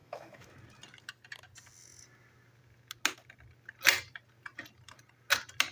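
Plastic toy Edward engine and tender being handled: a scatter of small plastic clicks and knocks, the loudest about three and a half seconds in and a cluster near the end, as the tender is uncoupled and the engine is gripped to be taken apart.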